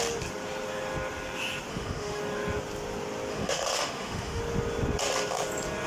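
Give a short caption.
Plastic toy blocks knocking against a hollow plastic shape-sorter bucket.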